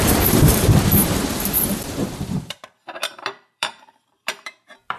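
A thunder rumble with rain dying away, then cut off abruptly about two and a half seconds in. It is followed by a quiet stretch with about ten light, irregular clinks of small hard objects being handled.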